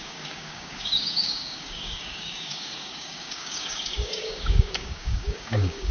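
Woodland birds chirping faintly, then several low thumps and short, low hooting notes in the second half.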